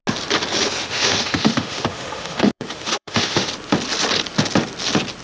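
Irregular scuffing and scraping of a person crawling and shifting on roof shingles: clothing and shoes rasping and clicking against the shingle surface, broken by two brief silent gaps.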